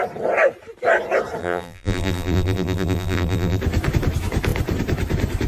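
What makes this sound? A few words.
dog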